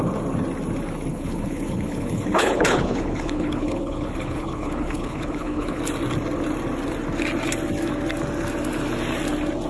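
Mountain bike riding at speed on a paved trail: tyres rolling on asphalt with a steady hum, and a louder knock about two and a half seconds in as the bike jolts over a bump.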